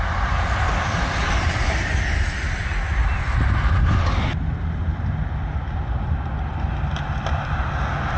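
Wind buffeting the microphone with a steady rushing hiss, of the kind heard while riding a bicycle outdoors. The hiss cuts off abruptly about four and a half seconds in while the wind rumble carries on, and a few faint bird chirps come near the start.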